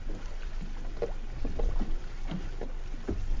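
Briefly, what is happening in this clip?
Steady low rumble aboard a small fishing boat, with scattered light knocks and clicks through it.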